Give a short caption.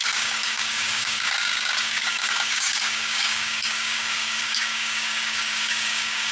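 Hand-scrubbing of a painted sheet-metal inner fender liner with a sponge, in scattered scraping and knocking strokes.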